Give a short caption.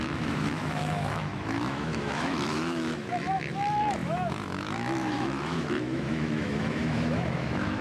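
Several motocross bike engines racing around the track, revving and shifting, their pitch rising and falling as riders accelerate and brake past the camera.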